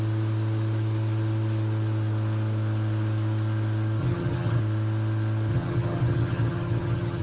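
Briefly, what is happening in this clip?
Evinrude outboard motor running steadily at speed, a constant low hum with its overtones held level throughout, over the rush of water from the wake.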